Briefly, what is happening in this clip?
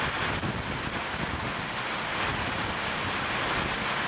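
Hurricane Katrina's wind blowing hard and steadily, buffeting the microphone.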